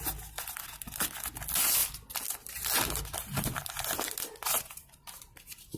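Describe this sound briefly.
A football sticker packet's wrapper being torn open and crinkled by hand.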